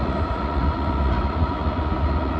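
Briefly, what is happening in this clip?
Freightliner Class 66 diesel locomotive hauling a container freight train, its EMD two-stroke V12 working with a steady rumble.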